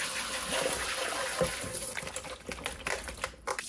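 Kitchen sink spray head running onto mushrooms in a bowl, a steady hiss with a sharp knock about one and a half seconds in. After about two seconds the spray gives way to irregular splashing as the bowl of rinse water is tipped and emptied into the sink.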